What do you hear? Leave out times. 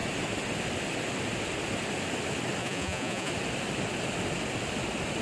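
Lahar floodwater, a rain-driven volcanic mudflow of grey, ash-laden water, rushing fast down a river bed with a steady, unbroken rush.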